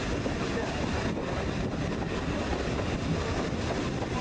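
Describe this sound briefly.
Steam-hauled train on the move, heard from an open window of one of its passenger coaches: the steady run of the locomotive and the coach's wheels on the rails.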